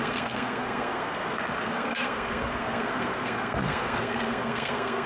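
A few light knocks and clicks of bowls and utensils being handled on a steel kitchen worktop, over a steady low hum; the clearest knock comes a little before four seconds in.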